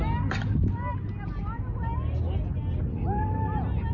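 A softball bat striking a pitched ball once, a sharp crack about half a second in, with distant voices calling around the field.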